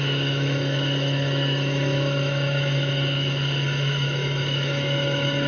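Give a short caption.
Steady low drone of a boat engine heard through the water, a constant hum with a few held higher tones above it.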